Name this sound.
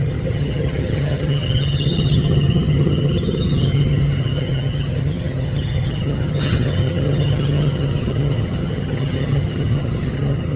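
vehicle engine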